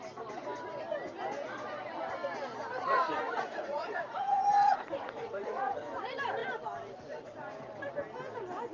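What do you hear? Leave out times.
Chatter of several people talking over one another, none clearly in front.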